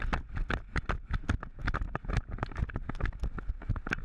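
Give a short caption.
Harness-mounted action camera jolting and knocking with each stride of a running greyhound, with wind buffeting the housing.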